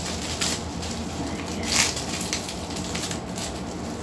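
Clear plastic wrapping crinkling and rustling as it is pulled open by hand, in irregular rustles, the loudest about two seconds in.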